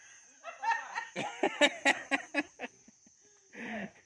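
People chuckling and talking quietly, with crickets keeping up a steady high trill underneath.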